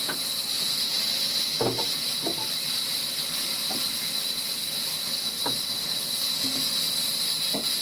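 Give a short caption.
Large sawmill band saw running with a steady high hiss, with scattered knocks of wooden beams being moved on the saw table.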